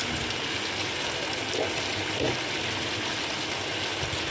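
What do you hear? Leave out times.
Peanuts in their shells cooking in a stainless steel frying pan, with a steady sizzling hiss as the last of the boiling water cooks off. A few sharp clicks come through.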